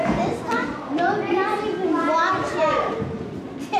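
Children's voices talking and chattering in a large hall, with no words standing out clearly.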